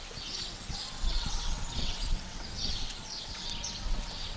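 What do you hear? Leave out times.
Birds chirping over and over.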